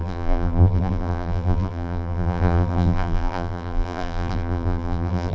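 Mountain bike rolling over bumpy grass singletrack, wind rumbling heavily on the microphone, with scattered clicks and rattles from the bike over the rough ground.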